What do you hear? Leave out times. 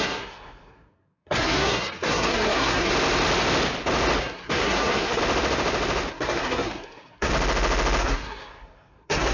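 Automatic machine-gun fire from action-film soundtracks.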